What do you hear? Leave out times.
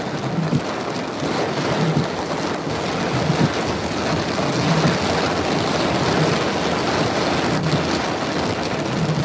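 Steady heavy rush of wind-driven squall rain and wind.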